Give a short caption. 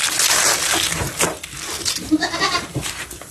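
Dry pea vines and dead leaves rustling and crackling as gloved hands pull them, with scattered sharp clicks of pruning snips cutting the stems at the ground.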